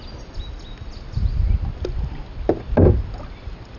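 A small red folding grapnel anchor being hauled up by its rope into a plastic kayak. There are soft rope and water handling sounds and a few light clicks, then one sharp knock about three seconds in as the anchor comes up against the hull.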